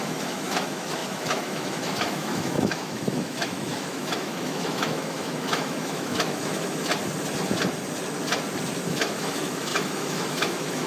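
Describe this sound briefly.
ZKT-700B window patching machine running.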